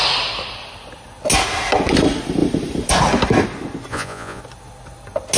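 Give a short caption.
TOX pneumohydraulic clinching unit punching clinch joints into overlapping sheet-metal strips.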